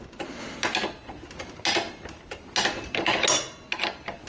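Irregular sharp metallic clicks and clinks of a wrench working on the tight mounting bolts of a motorcycle's front brake caliper.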